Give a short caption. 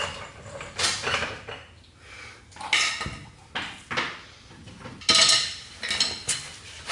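Irregular series of hammer blows and metal clanks on car suspension parts, coming in clusters with short pauses between them.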